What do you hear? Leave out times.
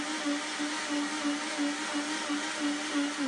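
Countertop blender motor running at full speed, puréeing onion, garlic and spices with water into a thick marinade, loud.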